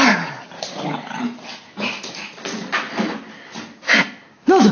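Pekingese dog growling in a string of short, rough bursts, then giving two short loud barks about half a second apart near the end.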